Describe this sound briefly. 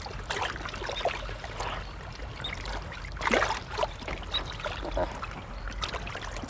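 Shallow sea water trickling and splashing among seaweed and rocks.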